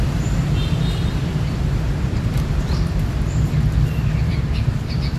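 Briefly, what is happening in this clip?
Steady low background rumble.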